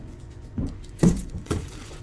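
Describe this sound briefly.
Rigid plastic card toploaders and their box being handled and set down on a tabletop: scattered sharp clacks and knocks at uneven intervals.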